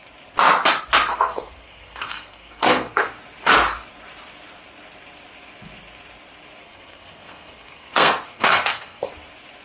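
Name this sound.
paper glider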